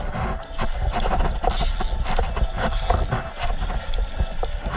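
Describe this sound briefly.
Spinning fishing reel being cranked and handled, giving irregular clicks and knocks over a steady low rumble.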